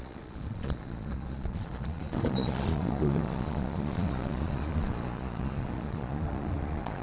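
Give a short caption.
BMW F800ST's parallel-twin engine running steadily, picked up by a recorder on the seat, with occasional sharp clicks over it.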